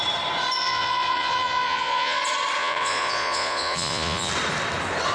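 Volleyball rally on an indoor court: the ball is struck several times, with a heavier hit about four seconds in, in a reverberant sports hall. A steady high tone runs underneath and steps up slightly about five seconds in.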